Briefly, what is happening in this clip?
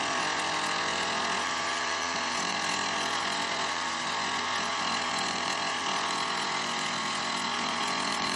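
Small gas engine of a backpack power sprayer running steadily while sealer is sprayed.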